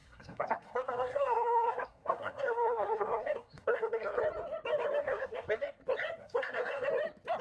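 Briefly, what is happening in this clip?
A dog barking and whining in long, wavering runs.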